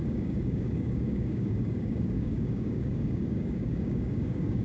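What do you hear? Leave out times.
Jet airliner cabin noise heard from a window seat in flight: the engines and the air rushing past the fuselage make a loud, steady, low rumble, with a faint steady high tone above it.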